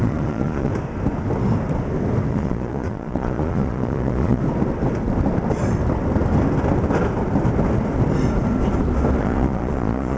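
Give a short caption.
A High Speed Train (InterCity 125) passing on a curve, its Mark 3 coaches running by with a continuous loud rumble and brief high-pitched wheel squeals now and then.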